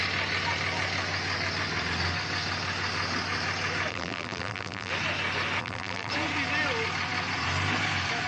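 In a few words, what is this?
car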